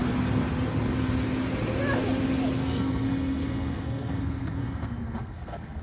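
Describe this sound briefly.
Heavy work truck's engine running with a steady hum.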